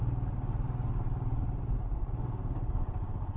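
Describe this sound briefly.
Motorcycle engine running steadily while the bike is ridden.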